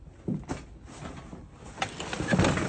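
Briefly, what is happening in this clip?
Rummaging: items being shifted and knocked about among cardboard boxes and steel shelving, irregular knocks, scrapes and rustles.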